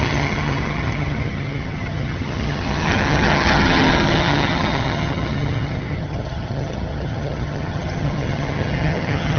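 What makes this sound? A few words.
ocean waves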